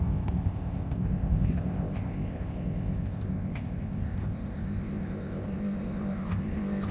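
Road traffic: a steady vehicle engine drone with a constant low hum and rumble.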